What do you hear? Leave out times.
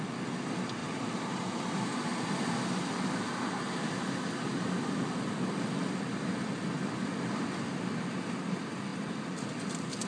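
Steady road and tyre noise with engine hum inside a car cabin at motorway speed.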